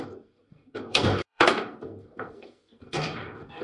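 A foosball table in play: sharp knocks and slams as the ball is struck by the players and the rods knock against the table. The two loudest hits come close together about one and a half seconds in.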